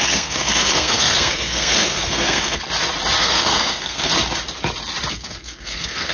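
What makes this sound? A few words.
packaging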